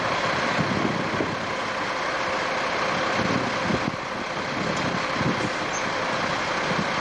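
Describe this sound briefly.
Peterbilt semi truck's diesel engine running steadily at idle, with a constant low hum.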